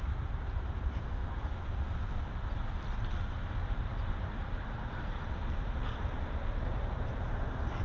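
Steady low rumble and hiss of outdoor background noise, with a few faint clicks scattered through it.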